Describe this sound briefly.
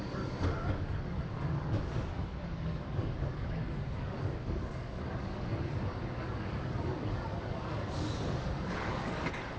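Iron Gwazi's Rocky Mountain Construction hybrid coaster train rolling slowly along the final brake run into the station, with a steady low rumble of wheels on track.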